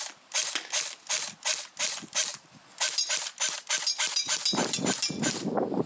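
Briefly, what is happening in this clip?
AK-pattern airsoft electric rifle firing on semi-auto.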